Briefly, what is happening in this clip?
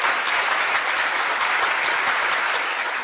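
Applause, in three stretches that each swell in and fade with brief gaps between.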